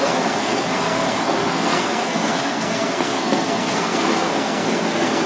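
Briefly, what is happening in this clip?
Steady rushing background noise of a working kitchen, with a few faint knocks of a knife on a plastic cutting board.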